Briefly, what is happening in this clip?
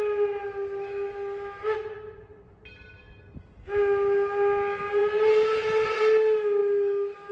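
Steam locomotive No. 7's whistle blowing on one steady note.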